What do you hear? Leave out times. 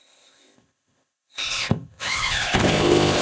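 Cordless drill driving screws into old wooden boards.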